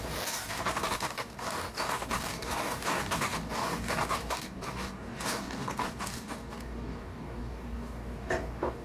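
Salt grinder crunching out salt over raw beef steaks in quick irregular bursts. It stops about six and a half seconds in, and two short taps follow a moment later.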